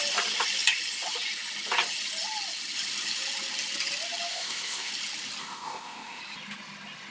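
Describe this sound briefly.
A thick chicken curry bubbling in a pot, with a metal spatula clicking and scraping against the pot.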